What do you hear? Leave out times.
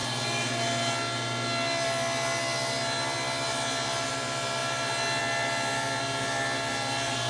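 Table saw motor spinning up.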